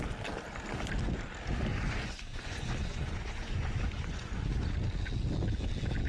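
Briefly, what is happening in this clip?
Wind buffeting the microphone of a chest-mounted action camera as a Rocky Mountain electric mountain bike descends a rough gravel trail, with a steady low rumble and frequent rattles and clicks from the bike over the bumps.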